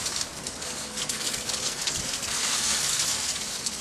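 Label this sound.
hail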